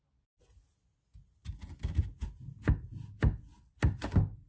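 Korean radish being sliced with a chef's knife on a wooden cutting board: a run of knife knocks on the board starting about one and a half seconds in, the loudest strokes near the end.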